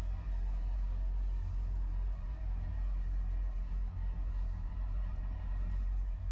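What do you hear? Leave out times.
Steady low rumble inside a single-person standing gondola cabin of the Langkofelscharte lift as it travels down the cable.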